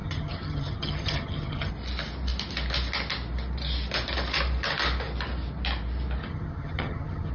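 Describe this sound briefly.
Rapid, irregular small clicks and taps from something handled close to the microphone, over a steady low hum.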